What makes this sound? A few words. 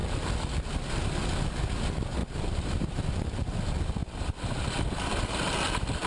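aircraft engine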